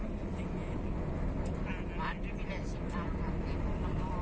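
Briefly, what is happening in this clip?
Steady engine drone and road rumble heard from inside a vehicle's cabin while driving at highway speed.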